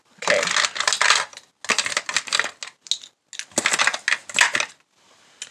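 Plastic lipstick and lip gloss tubes clicking and clattering against one another as they are sorted through by hand, in several bursts of rapid clicks.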